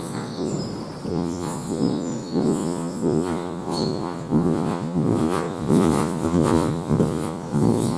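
Hoofbeats of a horse cantering on the sand footing of an indoor arena: dull thuds in a steady rolling rhythm, growing louder about five and a half seconds in as the horse comes close.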